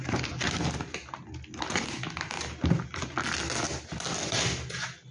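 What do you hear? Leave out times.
Cardboard shipping box being handled and turned over.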